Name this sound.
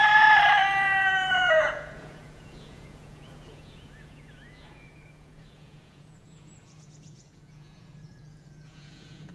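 rooster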